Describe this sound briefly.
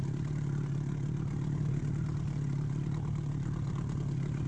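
Outboard motor running steadily, driving an inflatable boat at trolling speed.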